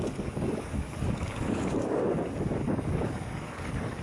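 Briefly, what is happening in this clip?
Wind buffeting the microphone of a camera riding on a mountain bike, mixed with the tyres rumbling and the bike rattling over a rough dirt singletrack on a downhill run. The noise surges and eases with speed, dropping briefly a few times.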